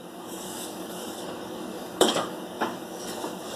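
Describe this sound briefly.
Scattered clicks, taps and knocks of kitchen things being handled, irregular and sparse, over a steady low hum.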